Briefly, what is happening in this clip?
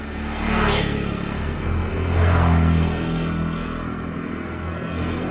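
Motorbikes passing one after another along a road, each engine swelling and fading.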